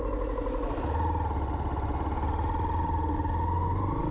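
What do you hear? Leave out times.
Motorcycle engine running steadily while riding a gravel road.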